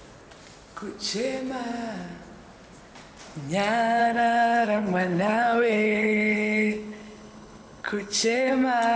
African Collection, National Gallery, Harare, Zimbabwe - Blackheat sings in the African Collection...
Nancy Mukondyo aka Blackheat DeShanti recites a poem in the African Collection of the National Gallery of Zimbabwe Harare. She walks and dances around the display while reciting…
Blackheat DeShanti is a Harare performance poet often also presenting her work with her band.
16 October 2012